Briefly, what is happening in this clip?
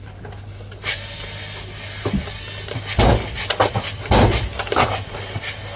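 Small electric motor and gears of a toy remote-control car whirring in spurts, with several sharp plastic knocks and bumps.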